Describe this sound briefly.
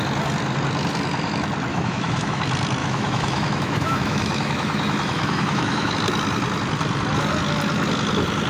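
Fishing boat engine running steadily at an even pitch.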